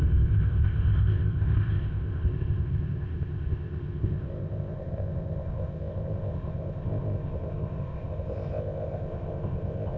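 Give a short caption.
Snowmobile engine idling steadily.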